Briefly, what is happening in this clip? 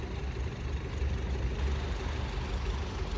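City street traffic: a steady low rumble of idling vehicle engines.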